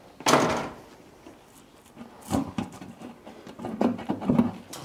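Knocks and scrapes of heavy metal parts being shifted as the freshly freed oil pan of a Rolls-Royce Meteor tank engine is worked off the crankcase. A sharp knock about half a second in is the loudest, followed by smaller knocks and scrapes twice later on.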